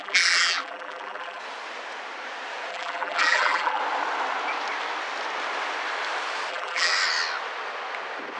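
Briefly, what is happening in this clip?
Gulls calling.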